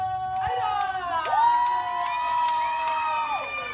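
A group of children cheering and yelling, several long high shouts held and overlapping, some rising in pitch, easing off near the end.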